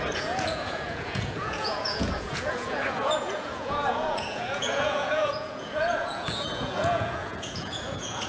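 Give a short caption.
Basketball game in a gym: a basketball bouncing on the hardwood court amid crowd and players' voices echoing in the hall.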